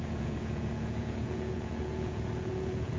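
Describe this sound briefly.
Cummins engine of an MCW Metrobus double-decker bus heard on board while driving.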